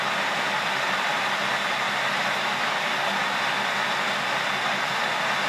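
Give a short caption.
Glass electric kettle heating water toward the boil: a steady hiss of bubbles forming at the heated base and collapsing in the cooler water above.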